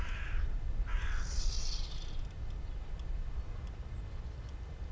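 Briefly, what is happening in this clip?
Crows cawing.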